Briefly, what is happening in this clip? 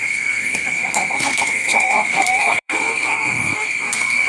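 Caged laying hens clucking.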